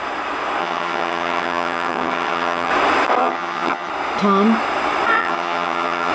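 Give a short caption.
RadioShack 20-125 portable radio scanning as a ghost box: a steady hiss of static, broken by short clicks and brief chopped fragments of broadcast voices as it jumps from station to station.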